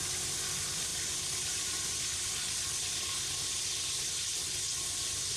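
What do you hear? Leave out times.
Freight train rolling past at close range: steady wheel-on-rail noise from loaded tank cars, with squealing wheel flanges.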